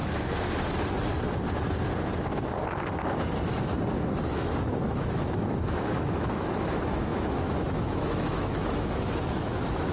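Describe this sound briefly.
Motor scooter riding along a road: steady wind rush on the microphone over the scooter's engine and tyre noise, with no marked change.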